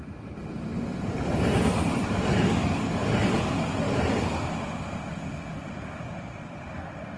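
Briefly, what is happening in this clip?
A DB class 442 Talent 2 electric multiple unit running through a station at speed without stopping.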